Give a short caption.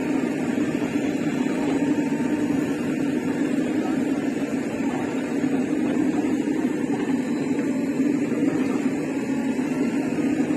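Diesel engines running steadily: a Mahindra Yuvo tractor idling while a JCB 3DX backhoe loader works to load its trailer.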